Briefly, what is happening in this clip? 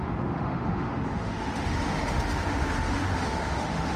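Street ambience with steady road-traffic noise and a low rumble.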